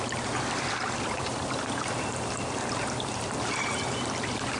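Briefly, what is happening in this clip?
Small waves lapping and splashing irregularly against a lake shore, with a faint steady low hum underneath.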